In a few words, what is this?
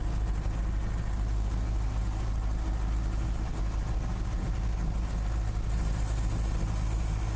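truck engine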